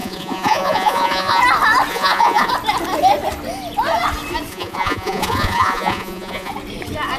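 People in a swimming pool laughing and shrieking without clear words, loudest in the first half, with light splashing and a steady low hum underneath.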